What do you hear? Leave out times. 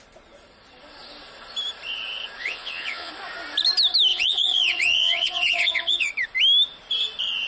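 Oriental magpie-robin (kacer) singing.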